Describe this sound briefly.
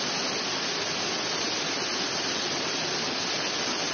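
Waterfall rushing steadily, a constant hiss of falling water.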